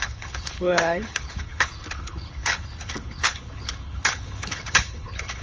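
A man's short shout of "hey!" about half a second in. Sharp taps and clicks are scattered irregularly through the rest, about one or two a second, over a steady low rumble.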